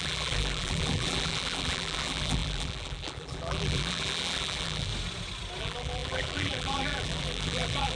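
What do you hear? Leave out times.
Mercedes-Benz 190E 2.5-16 Evolution II's 2.5-litre four-cylinder engine running with repeated rises and falls in revs as the throttle is blipped, kept alive on the gas after a stubborn no-start.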